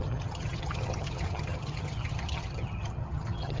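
Water running steadily from the spout of a hand-operated water pump and splashing down.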